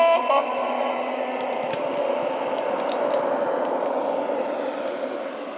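Bachmann MLV model's Hornby HM7000 sound decoder through its small speaker: a two-tone horn sounds briefly, with a short second toot, then the electric unit's drive sound runs steadily with scattered clicks as the model passes. It cuts off suddenly near the end.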